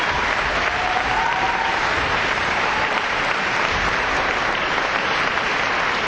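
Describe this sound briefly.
A large concert-hall audience applauding steadily.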